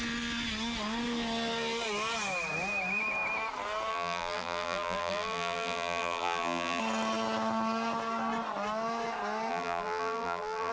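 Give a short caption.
Downhill mountain bike's rear freehub buzzing as it coasts down a dirt race track. The pitch dips and climbs back several times as the speed changes, and it breaks off briefly a few times, over rumble from the tyres on dirt and wind on the camera.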